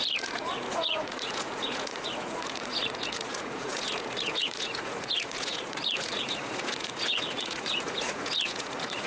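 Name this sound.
bird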